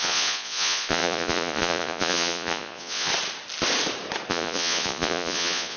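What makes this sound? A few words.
firework cake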